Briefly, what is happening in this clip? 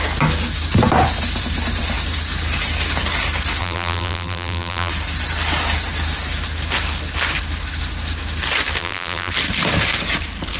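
A chef's knife chopping crisp lettuce on a metal cutting board.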